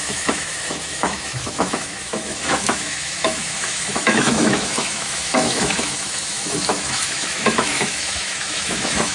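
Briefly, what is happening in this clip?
Pork chunks and tomato frying with a steady sizzle in a non-stick wok, stirred with a wooden spatula that scrapes and knocks against the pan again and again.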